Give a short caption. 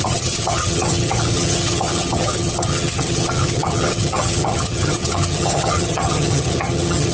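Ginger and garlic sizzling in olive oil in a nonstick frying pan, with a wooden spoon stirring and scraping against the pan in quick, repeated clicks.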